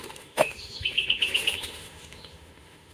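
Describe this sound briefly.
Small birds chirping in short high notes.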